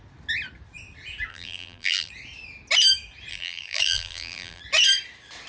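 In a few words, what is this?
parakeet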